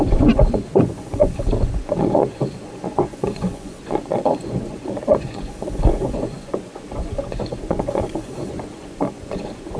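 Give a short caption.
Sprint kayak being paddled hard: the paddle blades catching and pulling through the water beside the hull in a steady rhythm of splashes, close to the boat.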